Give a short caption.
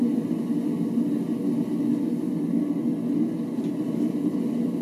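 Homemade propane forge's burner running at full heat: a steady, unbroken rush of burning gas, low in pitch.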